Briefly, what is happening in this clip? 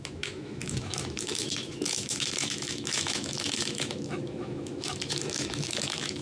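Plastic candy bar wrapper crinkling in irregular bursts of crackle with short pauses as it is handled and torn open.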